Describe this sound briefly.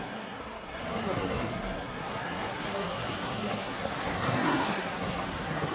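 Small waves breaking and washing up a sandy shore, the surf swelling and easing a couple of times.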